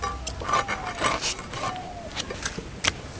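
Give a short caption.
Soft lote fish (Bombay duck) being cut on an upright bonti blade over a wet banana leaf: scattered wet clicks and taps of blade and fish.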